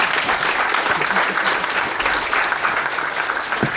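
An audience applauding: many people clapping together in a steady, dense patter that holds through the whole stretch.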